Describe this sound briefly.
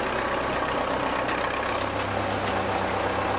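Engine of a vintage Priestman Tiger cable excavator running steadily while the machine works.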